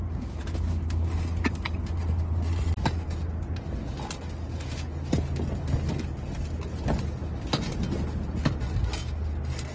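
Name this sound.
wood stove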